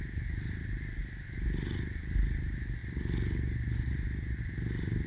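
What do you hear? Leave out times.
Domestic tabby cat purring steadily while being stroked on the head.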